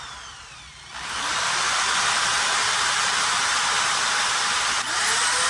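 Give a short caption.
Cordless power drill, its chuck wrapped in rubber bands, spinning a VDO speedometer's odometer gears backwards to wind the mileage down.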